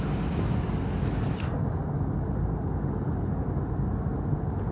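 Steady low rumble of a large loaded inland cargo ship's engine as the vessel passes on the river. A thinner hiss above the rumble drops away about one and a half seconds in.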